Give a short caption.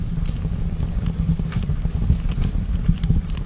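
Wood fire in a fireplace crackling, with irregular sharp pops and snaps over a low, steady rumble.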